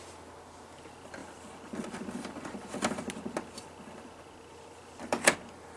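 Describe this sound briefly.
Plastic handling noise and a few sharp clicks as a Hunter 32500 humidifier is plugged in and its top controls are handled, over a faint steady hum.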